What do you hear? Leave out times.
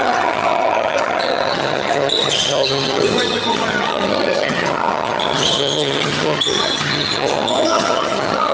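A basketball being dribbled and bouncing on a hardwood sports-hall floor during play, with players' and spectators' voices echoing in the hall.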